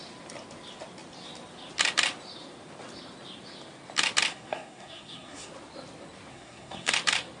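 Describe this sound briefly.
Puppies playing and eating on a tiled floor.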